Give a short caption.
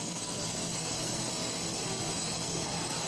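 Fiber-reinforced PVC hose production line running, its fiber-winding drum spinning: a steady, even machine noise with a low hum and a faint high whine.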